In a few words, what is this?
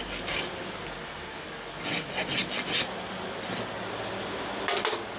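hoof rasp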